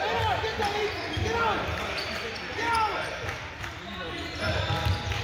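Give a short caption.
Basketball game in a gym: a basketball bouncing on the hardwood floor under constant overlapping voices of players and spectators, with echo from the large hall.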